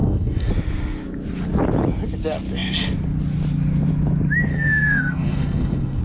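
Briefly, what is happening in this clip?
Wind noise on the microphone, with scattered knocks and rustles as a large redfish is handled in a landing net on a boat's carpeted deck.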